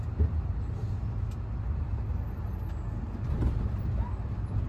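Cabin noise of a Hino AK front-engine bus, its engine running with a steady low rumble as the bus rolls slowly. There is a brief bump about half a second in, and the rumble swells for a moment around three and a half seconds in.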